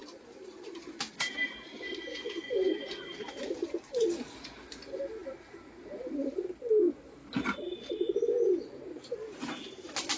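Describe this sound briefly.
Domestic pigeons cooing over and over, low gliding calls.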